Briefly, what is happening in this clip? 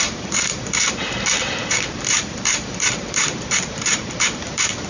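Hobby knife blade scraping and carving texture into a small plastic model seat cushion.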